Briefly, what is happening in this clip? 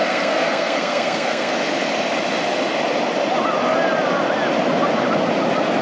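Ocean surf: a steady wash of breaking waves and whitewater, even throughout with no single crash standing out.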